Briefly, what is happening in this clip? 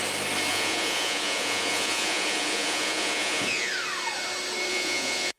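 Table saw and dust extraction running with a steady whine and rush of air.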